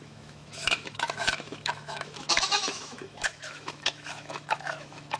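Gorilla chewing food with its mouth open, heard as an irregular run of wet smacks and clicks, over a faint steady low hum.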